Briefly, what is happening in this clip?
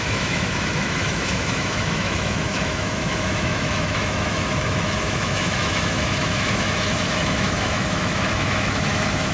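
Steady drone of heavy harvest machinery engines from a combine harvester and a tractor pulling a grain cart, with a constant hum and several held tones.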